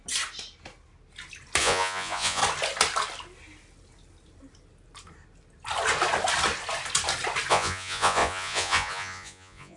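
Babies splashing and slapping bath water in a bathtub, in two bouts of quick splashes with a quieter lull between them.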